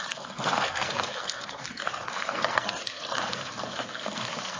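Water and live fish being tipped out of a plastic bucket into a tray: steady splashing and trickling water, with many small wet slaps and patters.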